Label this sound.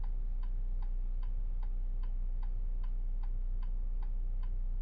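turn signal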